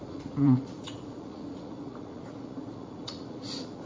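Sounds of someone eating spaghetti with a fork: a brief closed-mouth 'mm' hum under a second in, then a few small clicks of the metal fork against the plate and a wet smack of chewing. A faint steady low hum runs underneath.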